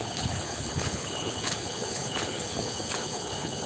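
Steady chorus of cicadas, an even high-pitched drone, with light footsteps on a dirt path ticking about every two-thirds of a second.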